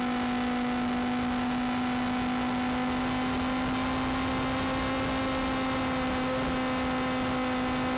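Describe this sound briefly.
The Mini Swift flying wing's motor and propeller, heard from its onboard camera, give a loud, steady whine in flight.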